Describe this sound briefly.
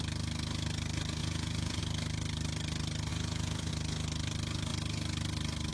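Tow boat's engine running steadily at speed, under a constant hiss of wind and rushing wake water.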